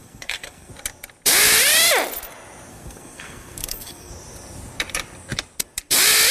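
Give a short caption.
Handheld air-powered nut runner backing off the bolts on a diaphragm dampener's housing.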